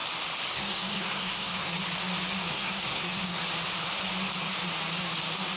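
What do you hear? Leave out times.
Steady rain falling: an even hiss with scattered sharper drop ticks.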